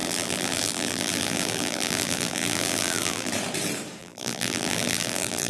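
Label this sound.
transformer fire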